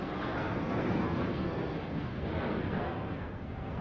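Wind on the microphone: a steady rushing noise that swells and eases slightly.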